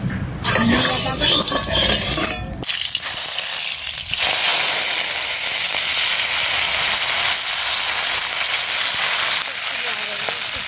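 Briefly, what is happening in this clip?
Fresh amaranth (data shak) greens frying in hot mustard oil in an iron kadai.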